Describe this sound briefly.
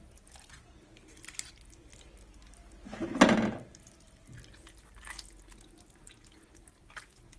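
Hands smearing a wet chermoula marinade over whole fish: soft squelching and small sticky taps.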